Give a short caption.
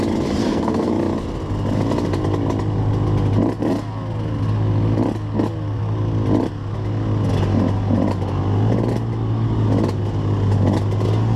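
Suzuki RM125 two-stroke dirt bike engine being ridden hard, its revs rising and falling over and over as the rider works the throttle and gears, with frequent short knocks and rattles from the bike over rough ground.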